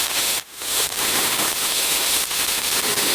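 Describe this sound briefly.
Oxy-acetylene torch flame hissing steadily, with the crackle and spatter of molten steel as filler rod is fed into the weld pool.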